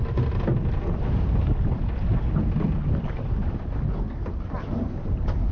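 Wind buffeting the microphone on an open boat at sea, a steady rumble, with a few faint short clicks from handling.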